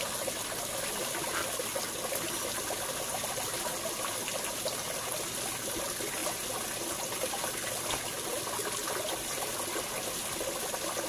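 Stream water trickling over a rock ledge and splashing steadily into a pool.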